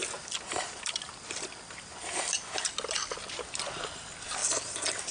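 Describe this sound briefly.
Several people eating noodle soup: chewing, with many short clicks of chopsticks and spoons against ceramic bowls.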